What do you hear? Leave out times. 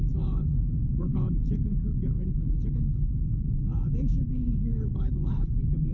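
Steady low road and engine rumble heard inside the cabin of a moving Honda car, with a voice talking on and off over it.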